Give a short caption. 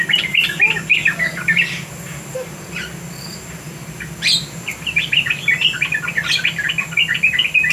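A caged yellow-vented bulbul (trucukan) singing in long runs of rapid, chattering notes, in several bursts with short pauses between.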